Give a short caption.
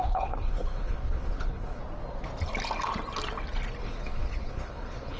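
Liquid pouring from a clay jug into drinking glasses, in several separate pours.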